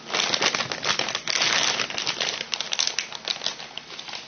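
A sealed snack bag crinkling as hands pull and squeeze at it, struggling to get it open; busiest in the first two seconds, then thinner.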